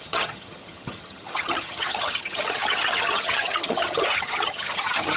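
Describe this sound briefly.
A wet cloth being kneaded and swished by hand in a wooden tub of dye liquid.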